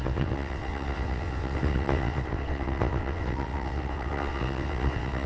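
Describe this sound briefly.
Sotetsu electric commuter train running at speed, heard from inside the leading car: a steady low rumble of wheels and motors on the track, with a few sharp clicks from the rails.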